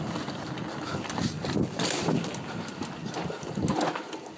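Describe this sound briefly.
Bicycle riding fast over a bumpy dirt trail.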